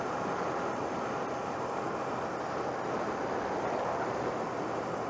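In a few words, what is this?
motorcycle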